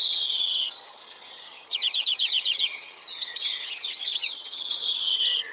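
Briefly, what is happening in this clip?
Songbirds singing, with repeated rapid high trills overlapping one another.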